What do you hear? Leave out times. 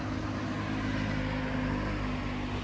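Road traffic on a city street.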